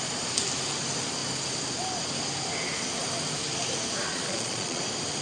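A steady outdoor hiss with a few faint, short, high falling chirps from animals: one near the start, one about half a second in and one near the end. Some soft, low calls come in around the middle.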